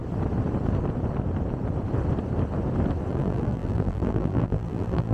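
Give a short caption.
Steady rush of wind on a car-mounted microphone over the road noise of the car driving at speed.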